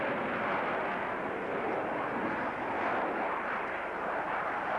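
Avro Vulcan bomber's four Olympus turbojets during a display pass overhead: a loud, steady jet noise that holds at the same level throughout.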